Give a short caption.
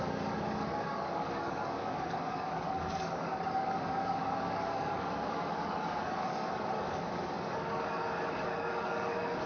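Noisy whine from the faulty ZF differential of a 2013 Mercedes-Benz Conecto G articulated bus, heard from inside the bus while it drives, over road and engine noise. Several held tones drift slowly in pitch.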